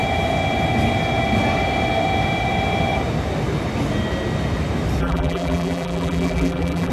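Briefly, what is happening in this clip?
JR Kyushu 787 series electric trains at a station platform.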